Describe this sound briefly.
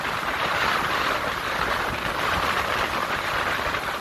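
Strong wind of over 30 knots blowing on the microphone: a steady rushing hiss over a low rumble, swelling and easing in gusts.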